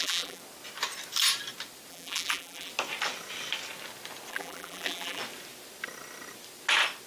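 Bolt-action Ruger M77 Hawkeye Guide Gun being handled after a shot: its bolt worked to eject the spent .416 Ruger case, then the rifle laid down on the bench. Sharp metallic clacks about half a second and a second in, smaller clicks and knocks between, and another sharp clack near the end.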